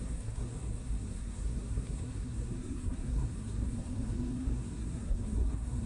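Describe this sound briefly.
Steady rumble of a moving vehicle with an even engine drone.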